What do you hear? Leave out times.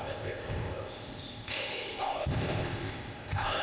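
Indoor volleyball play in a large sports hall: sharp ball hits and players' shouts ring around the room.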